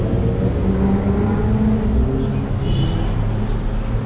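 Road traffic: a car engine running with a steady low rumble. A brief high squeak comes about three seconds in.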